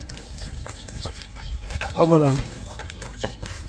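Hooves of a Simmental cow knocking on asphalt as it is led on a halter, a scattering of separate knocks. A short falling call, voice-like, about two seconds in.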